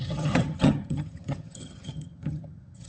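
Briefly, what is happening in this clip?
Small metal carburetor parts being handled: irregular clicks, taps and light scrapes as the tiny retaining screw for the float shaft is picked up and set in place.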